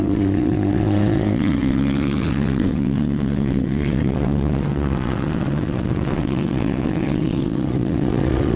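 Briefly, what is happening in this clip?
Motorcycle engine running while riding, a steady engine note that shifts with the throttle.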